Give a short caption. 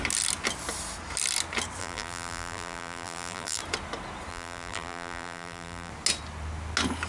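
Shimano Deore XT bottom bracket cup being turned by hand into the frame's threaded bottom bracket shell.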